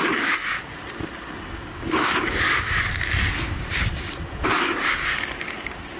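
Dry fishing groundbait scooped by hand in a plastic bucket and trickling back through the fingers: grainy rustling in three bursts, the middle one the longest.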